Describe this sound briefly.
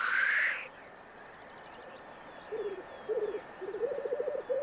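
Black grouse cocks displaying at a lek: bursts of low bubbling, rolling calls.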